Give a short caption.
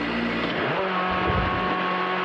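Škoda rally car's engine heard from inside the cabin, running and revving in repeated surges.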